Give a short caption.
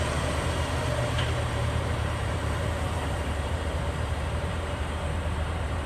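Crawler bulldozer's diesel engine running with a deep steady rumble.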